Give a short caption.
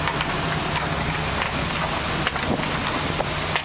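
Boat engine running steadily under a constant rush of water from the churning wake.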